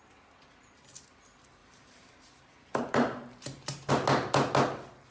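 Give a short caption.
Claw hammer tapping small 6 mm wall plugs into drilled holes through a mounting plate.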